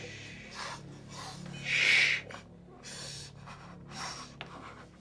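A person breathing hard and unevenly, a series of short noisy breaths with one sharp, loud intake about one and a half seconds in, over a faint steady low hum.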